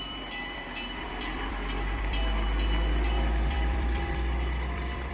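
Antique fire truck's engine running as it drives past, growing louder to a peak midway and then easing off as it moves away. Sharp ringing metallic strikes come about twice a second throughout.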